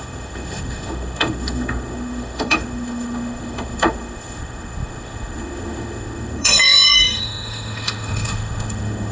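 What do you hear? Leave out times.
Disc brake caliper and pads being worked by hand over a brake rotor: scattered light metal clicks and knocks.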